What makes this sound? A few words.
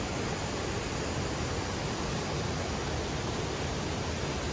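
stream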